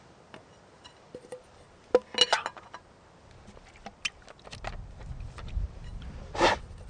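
Hard-anodized aluminium pots of a Trangia 27 cook set being handled, with several sharp metallic clinks about two seconds in and a louder ringing clank about six seconds in. A low rumble runs under the second half.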